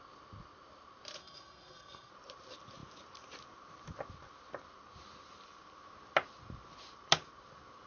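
Scattered soft taps, clicks and wet handling sounds of a knife and raw chicken pieces on a wooden butcher-block board as a whole chicken is cut up, with two sharper knocks near the end. A faint steady hum runs underneath.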